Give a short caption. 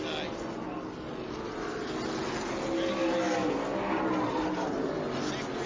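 A pack of NASCAR K&N Pro Series stock cars' V8 engines racing around a short oval track. The engine pitch falls and rises again and again as the cars lift through the turns and accelerate out of them.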